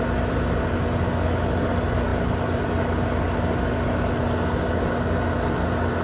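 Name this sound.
jet airliner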